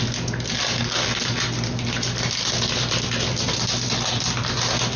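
Foil wrapper of a Pokémon booster pack crinkling and crackling as it is opened and the cards are pulled out. The crackling is dense and irregular throughout.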